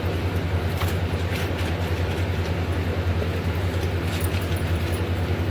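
Clothes being washed by hand, a wet cloth scrubbed and wrung, with scattered short scrubbing sounds. A steady low hum, as from an electric motor, runs loud underneath throughout.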